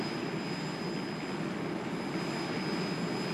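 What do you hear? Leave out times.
Boeing 737 MAX's CFM LEAP-1B turbofan engines at takeoff power as the jet lifts off and climbs: a steady, even jet noise with a thin high whine above it.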